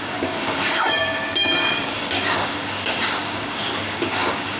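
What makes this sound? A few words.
spatula stirring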